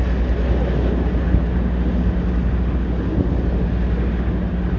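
Wind blowing across the microphone over a steady low machine hum. A second, higher hum joins about one and a half seconds in.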